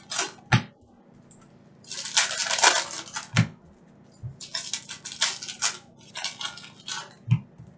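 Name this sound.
card pack wrapper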